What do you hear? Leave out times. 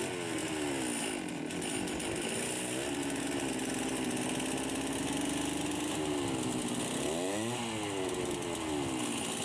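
Small petrol engine of a lure-coursing machine running hard and revving up and down again and again as it reels the lure across the field.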